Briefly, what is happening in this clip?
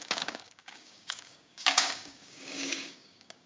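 Plastic grocery packaging crinkling and tearing in irregular bursts, with short gaps between handlings and soft knocks as packets and boxes are set down on a countertop.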